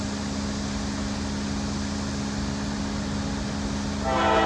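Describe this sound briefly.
CSX diesel freight locomotive's air horn sounding two blasts, a chord of several tones held steady.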